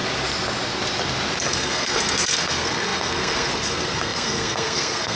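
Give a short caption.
Azerbaijani qəpik coins fed into a street parking meter's coin slot, clinking and dropping inside the machine.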